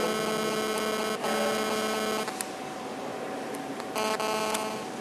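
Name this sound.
electrical hum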